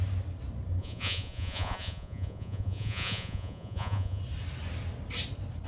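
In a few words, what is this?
sugar pouring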